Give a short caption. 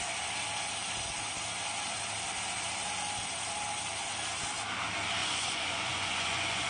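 A vertical band sawmill running and ripping a plank of coconut palm wood, a steady loud sawing noise.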